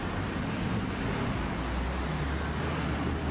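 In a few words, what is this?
traffic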